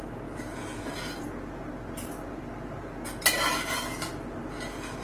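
Kitchen utensil clinking against dishware while soup is served: one sharp clink with a brief ring about halfway through, a lighter tap before it and a small click near the end, over a steady low hum.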